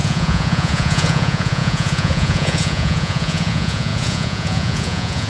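Metal coconut-tree climbing device clicking sharply against the palm trunk as it is stepped up, several times about a second apart, over a steady low rumble like an engine running.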